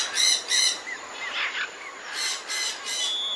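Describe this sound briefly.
Birds singing and calling.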